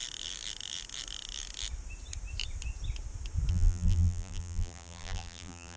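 Handling noise on a kayak on a river. A steady high buzz cuts off about one and a half seconds in. Scattered light clicks and knocks follow, with a low rumble near the middle.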